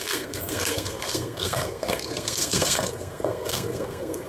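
Plastic packet of sketch pens crinkling as it is handled, in a string of short, irregular rustles.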